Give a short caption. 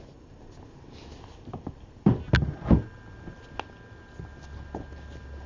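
Scattered light knocks and clicks.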